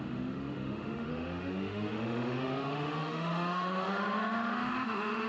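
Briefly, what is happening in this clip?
Sport bike engine pulling away from a stop and accelerating hard.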